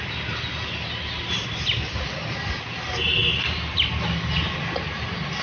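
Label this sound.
bird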